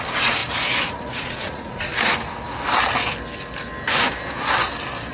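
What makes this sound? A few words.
hoe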